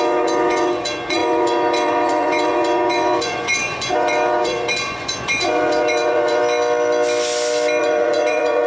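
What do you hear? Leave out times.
Road vehicles pass over a grade crossing while the crossing bell rings with a steady fast ticking.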